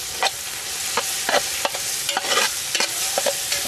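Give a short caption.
Lemongrass, garlic and red paste sizzling steadily in hot oil in a metal pot while a metal spatula stirs them. The spatula scrapes and clinks against the pot many times at an irregular pace, and some of the clinks ring briefly.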